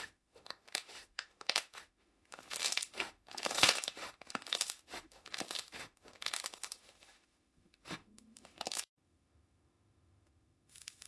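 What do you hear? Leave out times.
Slime being squeezed and poked by hand, crackling and popping.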